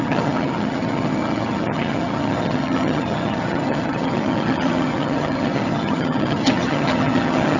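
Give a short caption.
Steady cabin noise of a vehicle driving on a wet road, an even engine hum and road noise heard from inside.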